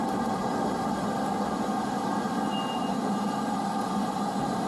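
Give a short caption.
LMS Black 5 4-6-0 steam locomotive drifting slowly in, a steady hiss of steam with no exhaust beats.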